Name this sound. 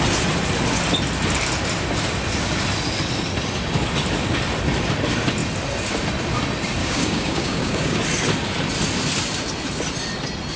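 freight train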